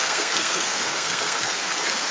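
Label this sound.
stream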